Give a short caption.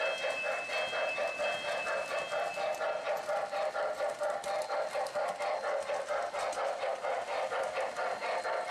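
Lionel O-gauge N&W J-class steam locomotive and loaded coal hoppers running on three-rail track: a steady, fast, even clatter.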